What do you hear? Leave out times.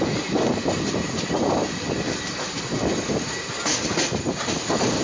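Passenger train running along the track, heard from aboard: steady wheel and coach rumble with clacks over rail joints.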